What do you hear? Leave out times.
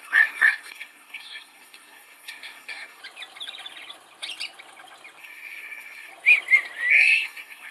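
A caged cockatiel and budgerigar chirping and chattering in short bursts.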